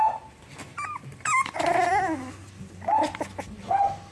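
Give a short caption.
Cavalier King Charles Spaniel puppies whimpering and yipping in a string of short high calls, several sliding down in pitch.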